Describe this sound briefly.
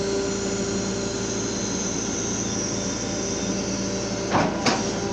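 Hydraulic excavator running under load as it digs, a steady engine drone with a constant whine.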